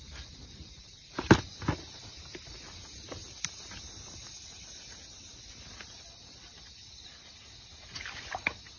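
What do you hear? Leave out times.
Steady high-pitched chorus of night insects such as crickets, with a few sharp clicks and knocks scattered through it.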